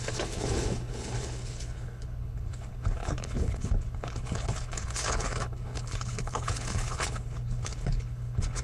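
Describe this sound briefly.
Plastic shrink-wrap crinkling and tearing as a sealed box of hockey trading cards is unwrapped and opened by hand, with a few sharp clicks and taps of cardboard. A steady low hum runs underneath.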